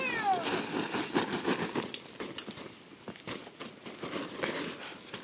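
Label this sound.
cat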